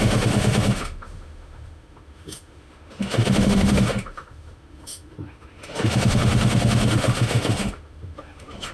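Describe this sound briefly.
Industrial sewing machine stitching through a fabric-covered webbing strap in short stop-start runs, about eight in all.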